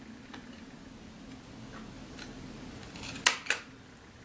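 Handheld corner-rounder punch clipping the corners of a paper tag: a sharp double click about three and a half seconds in, the two snaps a quarter second apart, and another click at the very end.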